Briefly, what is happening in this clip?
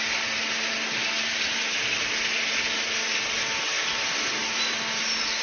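Cardboard baling machinery running.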